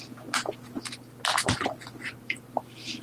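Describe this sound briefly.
Computer mouse clicking.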